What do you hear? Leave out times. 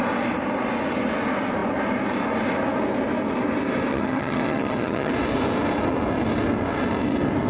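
Spanish Air Force F/A-18 Hornet jet engines, a loud, steady jet noise from the aircraft in flight. It grows slowly louder.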